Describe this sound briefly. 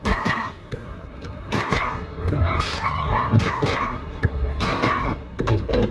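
A run of short, sharp knocks and clatters, many of them in quick succession, in an auto repair shop.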